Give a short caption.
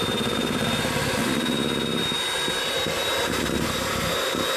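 Electric hand mixer (Lord Eagle) running on high, its beaters whipping egg whites into meringue in a stainless steel bowl: a steady high motor whine over the fast churning of the beaters in the froth.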